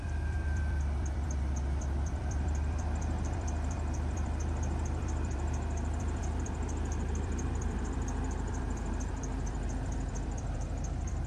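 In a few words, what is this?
car engine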